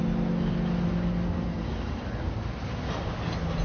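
Freight train of railway tank cars rolling past, a steady low rumble of wheels on rail.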